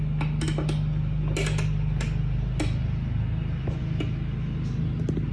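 A steady low hum with about a dozen light, irregular clicks and taps over it.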